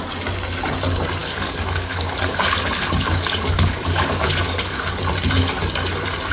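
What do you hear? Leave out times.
Water pouring steadily from a bathtub mixer tap into a partly filled bath, with the stream broken up by a cat's paws.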